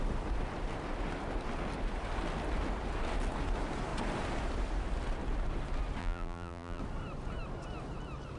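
Wind and choppy sea surf, with wind buffeting the microphone. About six seconds in, the rush eases and a fast run of short high chirps, about four or five a second, comes in over a low steady hum.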